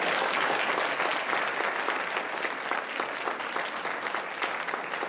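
Audience applause: many people clapping at once, holding steady.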